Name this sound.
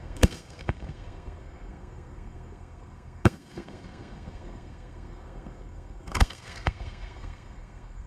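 fireworks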